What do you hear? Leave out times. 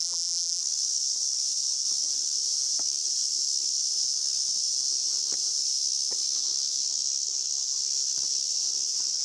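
A steady, high-pitched chorus of insects in a summer forest, an unbroken shrill drone. Faint scattered footsteps on stone steps sound underneath.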